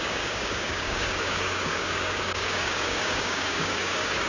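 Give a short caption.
Steady rush of water pouring over a concrete dam spillway wall into the pool below.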